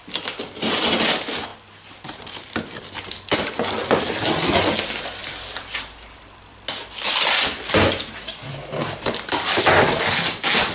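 Large cardboard box being opened by hand: cardboard flaps scraping and rubbing, with crinkling of plastic wrapping and small knocks, in a series of rustling bursts.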